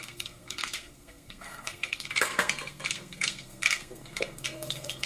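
Cumin seeds crackling and spluttering in hot oil in a kadhai: irregular sharp pops, densest about two and a half seconds in, over a faint low steady hum.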